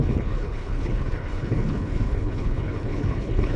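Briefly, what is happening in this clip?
Electric passenger train running along the line, heard from the driver's cab: a steady low rumble of wheels on rail, swelling slightly a couple of times.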